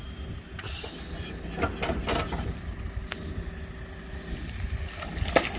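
JCB backhoe loader's diesel engine running steadily while it digs, with a few sharp clanks from the working arm and bucket.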